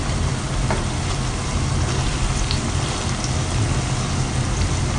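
Potato and onion pakoras sizzling as they deep-fry in hot oil in a pan: a steady hiss with scattered light crackles.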